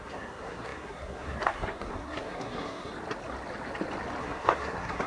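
Wind rumbling on the microphone and seawater washing against shoreline rocks, with a few faint clicks.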